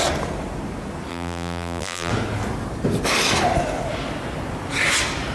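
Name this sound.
filler spreader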